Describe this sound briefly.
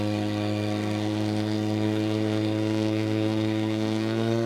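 Portable fire pump engine running at high, steady revs, driving water through the hoses to the nozzles.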